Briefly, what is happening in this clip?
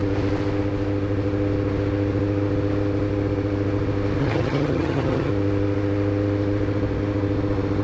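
2019 Kawasaki ZX-14R's inline-four engine running at a steady cruise, its exhaust note holding one even pitch with no revving up or down.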